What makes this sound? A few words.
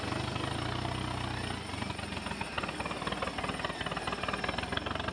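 motor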